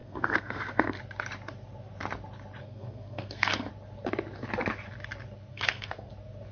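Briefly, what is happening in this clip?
Toy plastic pizza slices and a plastic spatula being handled against a plastic pan: irregular clicks, taps and scraping rattles, with a steady low hum underneath.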